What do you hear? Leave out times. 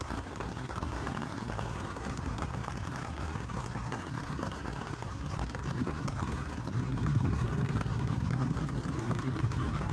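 Steady heavy rain falling on wet pavement and waterlogged ground.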